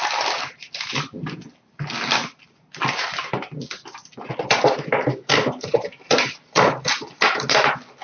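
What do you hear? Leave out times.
Hockey card pack wrappers crinkling and tearing open, with cards being slid and shuffled by hand, in irregular rustling bursts and clicks.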